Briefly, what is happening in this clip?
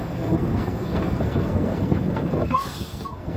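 Narrow-gauge train hauled by a Decauville 0-4-0 steam locomotive running along the line, heard from aboard: the wheels clatter over the rail joints under the engine's steady running noise.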